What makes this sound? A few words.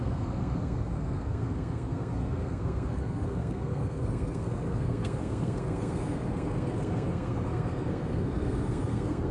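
car wash dryer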